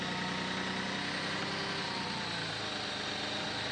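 Kioti CK3510SE tractor's diesel engine running steadily under load as it pulls on a rope hitched to a buried rock, its pitch sagging slightly about two and a half seconds in.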